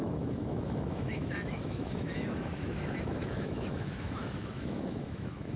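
Wind buffeting the microphone outdoors: a loud, steady low rumble, with faint voices under it.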